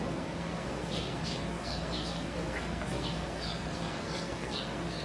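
Small birds chirping, short high notes sliding downward and repeating a few times a second, over a steady low hum.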